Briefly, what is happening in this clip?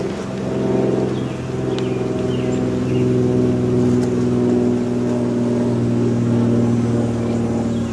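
Honey bees buzzing in a steady hum over an open hive as frames are lifted out.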